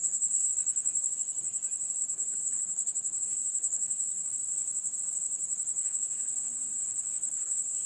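An insect trilling steadily at a high pitch in rapid, even pulses.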